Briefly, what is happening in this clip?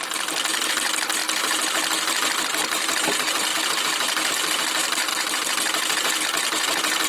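Singer 15K treadle sewing machine running darning stitches back and forth across a sock heel.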